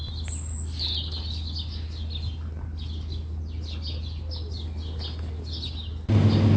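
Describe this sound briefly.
Small birds chirping outdoors, a dense run of short, high chirps over a faint low background hum.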